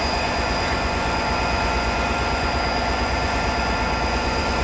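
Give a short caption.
Class 57 diesel locomotive's EMD two-stroke V12 engine idling at close range, with a heavy low rumble and a steady whine.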